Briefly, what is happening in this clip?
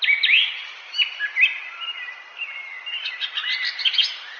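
Indian ringneck parrot (rose-ringed parakeet) calling.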